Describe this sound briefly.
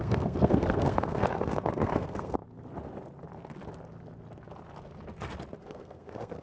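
Tyres of an electric Mercedes G580 crunching over a loose gravel and rock track, with many small stone pops and clicks.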